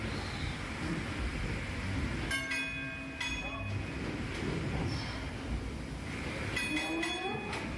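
PS Waverley's three-cylinder triple-expansion steam engine running steadily with a rhythmic mechanical sound as its pistons turn the paddle wheels. Twice, about two and a half and six and a half seconds in, a brief high tone of several pitches sounds over it.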